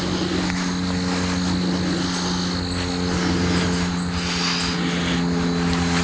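Steady engine drone holding a few fixed low pitches, unbroken throughout.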